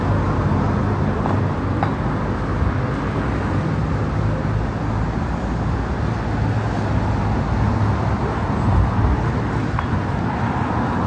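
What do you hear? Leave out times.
Steady city street traffic.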